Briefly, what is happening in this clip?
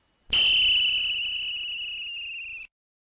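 A whistle blown as a signal.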